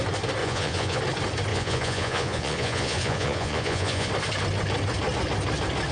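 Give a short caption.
LG front-loading washing machine on a high-speed spin, the drum running with a loud, steady rumble and knocking while the cabinet rocks and shifts on the ground under an unbalanced load.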